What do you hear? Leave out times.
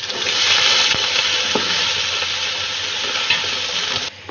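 Chopped onions sizzling loudly in hot oil in an aluminium pot.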